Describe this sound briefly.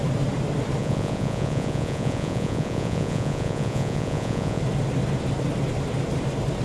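A steady low mechanical hum, like a motor or engine running.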